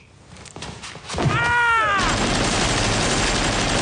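Film soundtrack: a short shout with falling pitch about a second in, then a long burst of rapid automatic gunfire.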